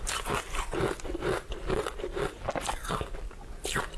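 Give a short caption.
Close-miked mouth crunching and chewing of ice dusted with green powder.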